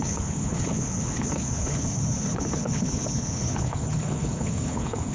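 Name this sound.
footsteps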